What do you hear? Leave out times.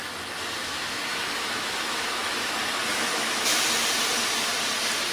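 ČD class 242 electric locomotive running light past at close range.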